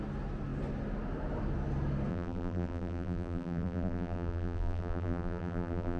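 Steady low engine hum of vehicle traffic in a city street.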